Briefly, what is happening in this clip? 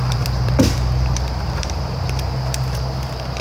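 A wood-fired bottle-neck kiln burning during a glaze firing.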